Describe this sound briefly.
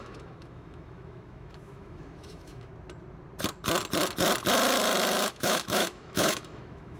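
Pneumatic impact wrench on the top nut of a front strut held in a spring compressor.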